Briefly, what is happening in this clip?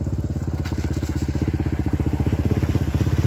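Kawasaki KLR 650's single-cylinder four-stroke engine running as the motorcycle rides through a shallow creek, with water splashing around the wheels. It grows louder as it comes closer.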